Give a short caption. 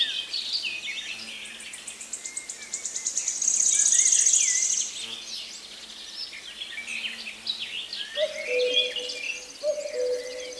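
Songbirds singing: repeated phrases of quick, high trills and warbled chirps.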